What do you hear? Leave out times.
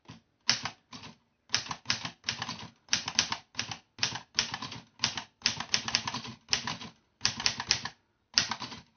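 1924 Corona Three folding typewriter typed on slowly with two fingers.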